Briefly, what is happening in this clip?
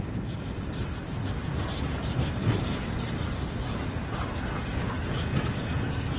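A1 Pacific steam locomotive 60163 Tornado rolling slowly in toward the listener, a steady rumble with its wheels clattering over rail joints and pointwork.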